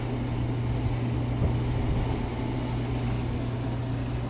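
Car engine idling steadily, a constant low hum heard from inside the car.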